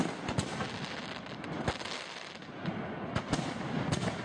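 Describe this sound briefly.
Fireworks display: a dense, unbroken barrage of bangs and crackling as rockets go up and aerial shells burst.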